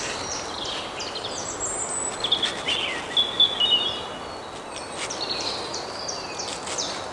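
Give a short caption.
Woodland birdsong.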